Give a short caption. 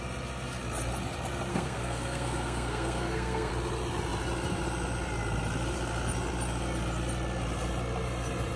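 Heavy diesel engine of earthmoving machinery running steadily, its note rising and falling slowly as it works.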